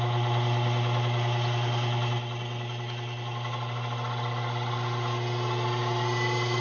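Crankshaft balancing machine spinning up a Ford 302 crankshaft fitted with bob weights and a flexplate: a steady hum with a whine that slowly rises in pitch as it comes up toward 600 rpm. The level dips slightly about two seconds in.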